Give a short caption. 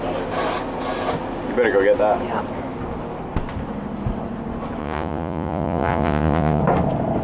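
Volvo Penta marine diesel starting up and running steadily.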